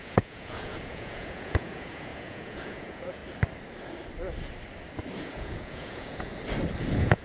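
A volleyball being struck by players' hands and forearms during a rally: four sharp slaps a second or two apart, the last one nearest and loudest, over a steady wash of wind and sea surf.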